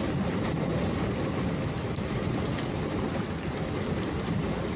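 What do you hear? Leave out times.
Steady rain with rolling thunder.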